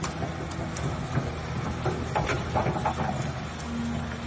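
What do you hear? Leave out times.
Doosan DX225 crawler excavator's diesel engine running steadily, with scattered sharp knocks over it.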